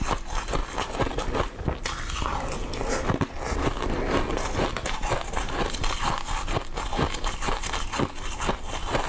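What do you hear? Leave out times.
Crushed ice crunched and chewed in quick, continuous bites close to the microphone, with a metal spoon scraping in a stainless steel pot now and then.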